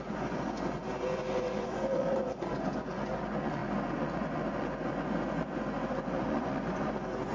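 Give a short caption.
Doosan DX55 excavator running steadily under hydraulic load while digging soil, with scattered knocks from the bucket and arm.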